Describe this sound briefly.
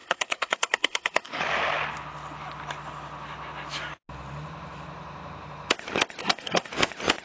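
AK-47 rifle fired on full auto.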